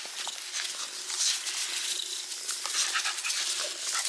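Puppy panting in short, irregular breaths close by.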